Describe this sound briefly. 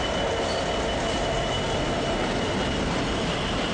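Class 66 diesel freight locomotive and its wagons approaching and passing.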